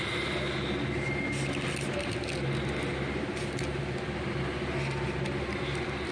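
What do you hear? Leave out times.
Small metal clicks from a metal link watch strap and its folding clasp being handled.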